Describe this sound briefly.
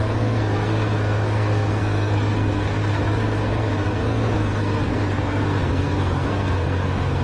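Honda TR200 Fat Cat's air-cooled single-cylinder four-stroke engine running steadily under load, pulling the bike up a rocky climb.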